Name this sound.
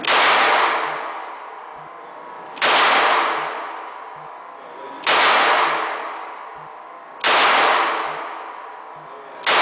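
pistol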